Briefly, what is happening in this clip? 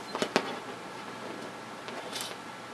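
Small plastic clicks and taps as a wireless camera and its wires are worked loose from the underside of a Double Horse 9100 RC helicopter.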